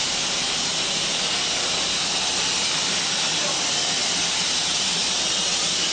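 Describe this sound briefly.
Steady hiss and low hum inside a passenger railway carriage, from the train's machinery running.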